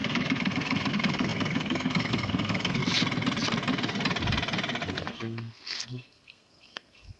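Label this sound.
engine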